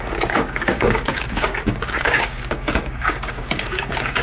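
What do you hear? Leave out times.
Trading card packs being opened by hand: wrappers tearing and crinkling, with scattered sharp clicks and rustles of cards and cardboard being handled.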